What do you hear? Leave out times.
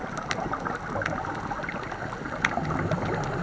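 Underwater ambience picked up by a camera in its waterproof housing: a steady muffled rush of water with many scattered sharp clicks and crackles.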